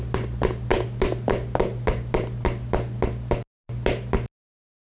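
Sharp, evenly spaced taps, about three a second, over a faint low hum; they stop about three and a half seconds in, two more follow, then the sound cuts to silence.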